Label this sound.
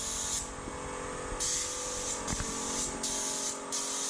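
spray gun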